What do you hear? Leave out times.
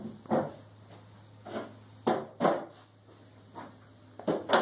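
Irregular wooden knocks and thumps, about nine in small clusters, over a steady low hum.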